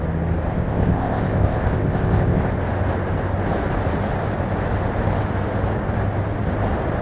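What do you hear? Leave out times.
Daihatsu Feroza 4x4 driving on a gravel forest road: the engine runs steadily under a constant rush of tyre and road noise.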